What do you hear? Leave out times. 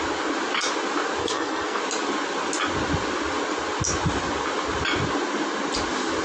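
Eating noises: a dozen or so short, scattered clicks and smacks from hands working food in ceramic bowls and from chewing, over the steady hum of a fan.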